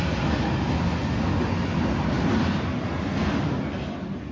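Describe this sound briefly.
London Underground Northern line 1995 Stock train pulling out of the platform and accelerating away into the tunnel.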